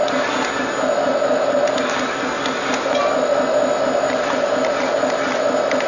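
Small electric drive motors and gearboxes of a radio-controlled wheel loader and tracked excavator whining steadily, straining as the loader's bucket shoves the excavator and tips it up, with scattered small plastic clicks.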